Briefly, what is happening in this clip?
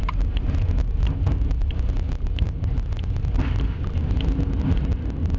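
Electric commuter train heard from the driver's cab as it pulls away and runs along the track: a steady, loud rumble of wheels and motors.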